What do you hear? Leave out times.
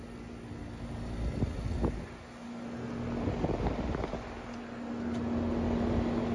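Trane XR13 heat pump outdoor units running.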